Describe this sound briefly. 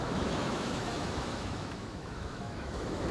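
Ocean surf breaking and washing up onto a sand beach at close range.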